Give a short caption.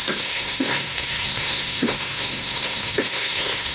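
Raw ground meat frying in a nonstick wok, sizzling while a wooden spatula stirs and scrapes it through.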